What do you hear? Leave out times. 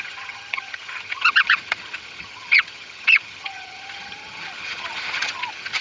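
Brant goose goslings calling from inside their eggs, close up.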